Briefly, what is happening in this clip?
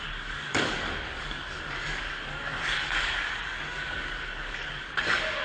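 Ice hockey play in an indoor rink: skates scraping across the ice under a steady arena wash, with a few sharp knocks.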